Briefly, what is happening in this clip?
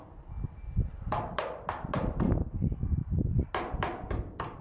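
Hammer blows on the bent sheet-steel corner panel of a portable office container, knocking the dent back to close a gap in the wall. The strikes come in quick runs of several.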